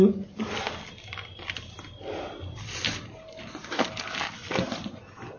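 Raw cauliflower florets being shuffled and pushed about by hand, a crisp rustling and crackling with many small irregular clicks. A brief hum of a voice comes right at the start.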